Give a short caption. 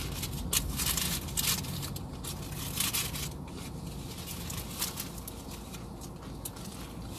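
Crunching and chewing of a crispy breaded fried chicken tender.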